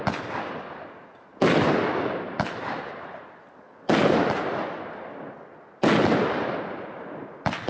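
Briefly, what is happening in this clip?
Aerial fireworks from a Brothers Pyrotechnics kit bursting overhead.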